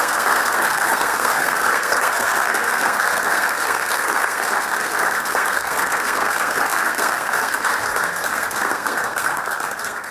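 An audience applauding with steady clapping, which fades away near the end.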